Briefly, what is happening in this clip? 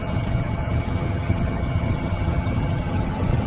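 Steady drone of a police helicopter's engine and rotors, heard from inside the cabin.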